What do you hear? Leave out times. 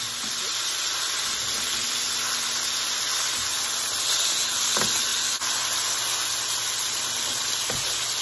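Chicken leg quarters searing skin-down in hot bacon grease in a skillet: a steady frying sizzle with scattered small pops.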